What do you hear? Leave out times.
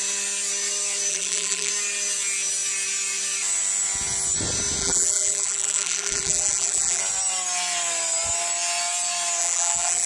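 Handheld angle grinder with a sanding disc grinding the flat of a steel billhook blade made from a chainsaw guide bar. The motor's whine keeps sagging and rising in pitch as the disc is pressed onto and eased off the steel, with a steady gritty hiss and a few short knocks.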